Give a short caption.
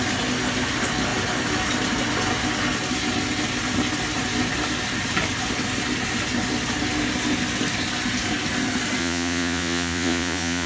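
Bathtub tap running steadily, water pouring into the tub as it fills.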